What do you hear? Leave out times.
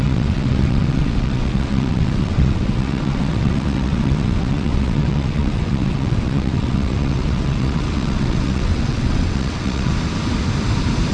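Wind on the microphone over steady surf, a continuous low rushing noise with a faint steady hum above it.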